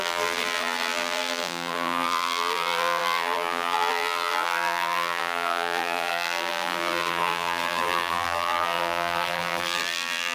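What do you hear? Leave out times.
Drift cars sliding through a turn: engines revving up and down over and over as the throttle is worked, over the noise of tyres skidding and squealing.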